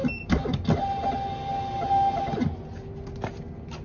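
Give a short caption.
Rollo thermal label printer printing a shipping label: two runs of a steady motor whine.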